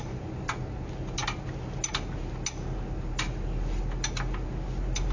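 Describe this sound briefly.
Ratchet wrench clicking in short, irregular runs as bolts are turned, over a steady low hum.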